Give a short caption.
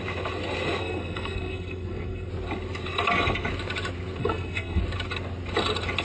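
Sailboat winch ratchets and deck hardware clicking irregularly as the crew trims the spinnaker sheets through a gybe.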